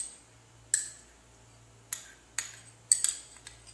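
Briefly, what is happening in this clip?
Metal spoon clinking and tapping against a ceramic bowl and the plastic jar of a grinder as sauce is scooped in: about ten light, separate clinks at uneven intervals.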